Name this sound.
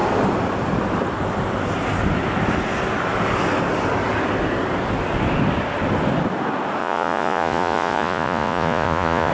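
jet engine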